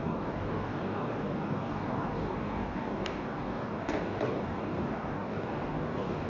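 Steady background hiss with a few light clicks and taps from handling a smartphone and its charging cable, the loudest pair about four seconds in.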